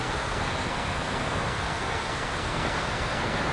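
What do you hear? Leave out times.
Steady rush of wind over a camera mounted on the tail of a Sonex Xenos electric airplane in flight. It is an even roar of air with no distinct motor or propeller note standing out.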